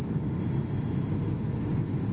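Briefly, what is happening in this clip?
Jet airliner cabin noise heard from a window seat: a steady low rumble of engines and airflow.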